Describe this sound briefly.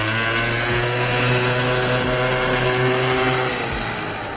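Peugeot Speedfight 2 scooter's two-stroke engine running at a steady pitch while riding.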